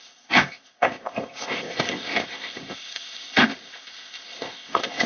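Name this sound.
frying pan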